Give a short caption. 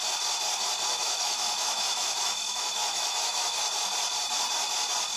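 Steady hiss with a faint high-pitched whine running through it.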